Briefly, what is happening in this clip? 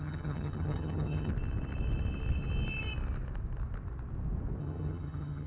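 Road and engine noise heard inside a moving car.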